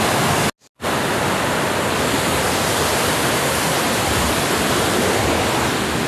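Waterfall and creek water rushing, a steady, even noise. It cuts out completely for a moment about half a second in.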